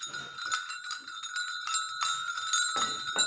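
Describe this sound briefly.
A small hanging bell rung over and over, each stroke renewing one steady ringing note.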